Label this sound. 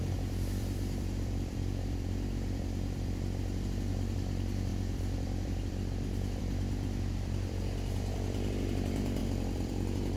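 chainsaw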